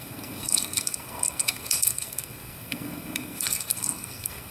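Light clicks and clinks of hands handling a 3D-printed plastic motor mount and a brushless motor's wires, a few scattered taps with the sharpest about two seconds in.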